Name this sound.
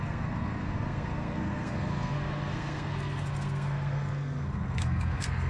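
vehicle engine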